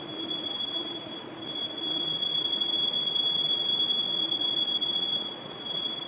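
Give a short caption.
Fire alarm control panel's built-in buzzer sounding one steady high-pitched tone, signalling a trouble condition after the loop initialization.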